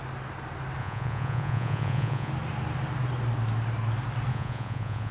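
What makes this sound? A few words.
vehicle engine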